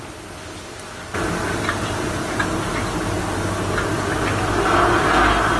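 Someone eating from a plate: a few faint clicks of a fork against the plate, and chewing. Under it is a steady hiss and low hum that jumps up in level about a second in.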